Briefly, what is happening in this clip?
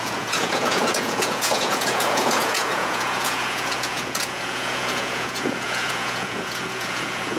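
Tourist road train running along a street, heard from its open carriage.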